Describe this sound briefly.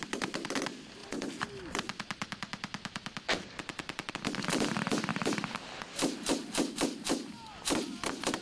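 Live small-arms fire from several rifles and machine guns: many sharp shots, some single, many in rapid strings and bursts, overlapping almost throughout.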